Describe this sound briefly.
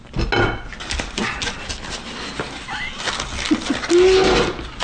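Handling of a chicken sandwich and its paper wrapper on a table.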